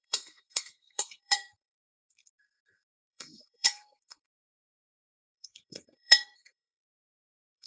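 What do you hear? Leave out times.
Spoon clinking against a ceramic soup bowl as soup is scooped up.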